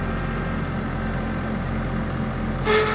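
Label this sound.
tractor engine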